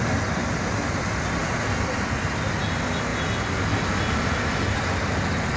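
Steady hum of distant city road traffic.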